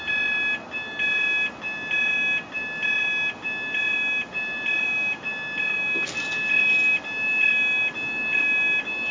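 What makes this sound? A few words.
level crossing alarm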